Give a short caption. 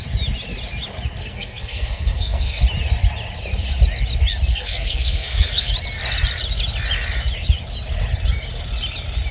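Outdoor ambience by a lake: a steady low wind rumble on the microphone, with small birds chirping and singing in the background.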